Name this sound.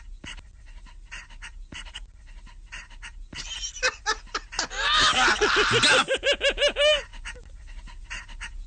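laughter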